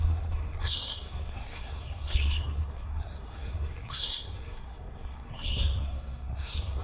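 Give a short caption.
Birds chirping and calling repeatedly, over a steady low hum.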